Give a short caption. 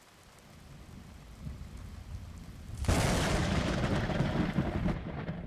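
Thunderstorm: steady rain with repeated thunder.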